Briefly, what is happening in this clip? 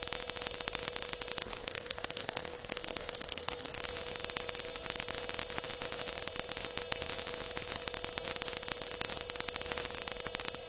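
Stock car's V8 engine held at high revs at a steady speed, heard from inside the cockpit together with wind and road noise through an overloaded onboard camera mic, so it comes out as a harsh, steady hiss with a constant drone underneath.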